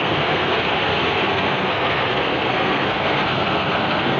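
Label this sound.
debris flow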